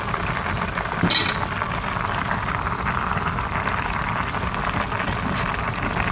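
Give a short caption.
Doenjang jjigae boiling in a Korean earthenware pot (ttukbaegi), a steady bubbling hiss.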